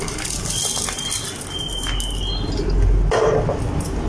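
Roasted dry red chillies, garlic cloves and coriander and cumin seeds sliding and pattering out of a nonstick frying pan onto a ceramic plate, with one louder knock a little after three seconds.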